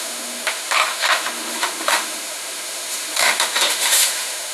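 Light plastic clicks and taps, scattered and irregular, with a small cluster about three seconds in. They come from an Instax Square film pack being handled and fitted into the back of a Fujifilm Instax Share SP-3 printer.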